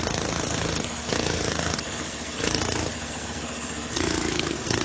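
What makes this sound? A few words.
pneumatic chisel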